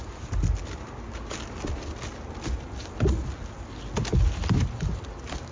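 Plastic stretch film being pulled off the roll and pressed by hand onto a homemade kayak's frame: irregular soft thumps and crackles, with the sharpest knock about four and a half seconds in.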